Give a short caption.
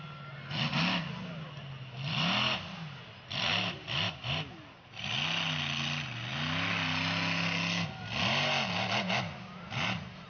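Monster truck engine revving hard in repeated throttle bursts, its pitch climbing and falling.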